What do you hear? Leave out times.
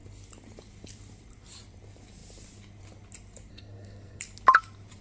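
A person chewing a mouthful of beetroot poriyal, with soft small clicks of the jaw and mouth over a low steady hum.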